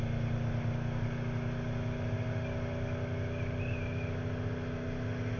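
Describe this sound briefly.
Tow vehicle's engine running steadily on the road.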